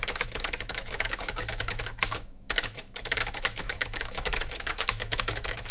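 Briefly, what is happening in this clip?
Continuous typing on a Fujitsu OASYS 30AX word-processor keyboard with Gen 4 Fujitsu Leaf Spring switches: a dense stream of rattly key clacks.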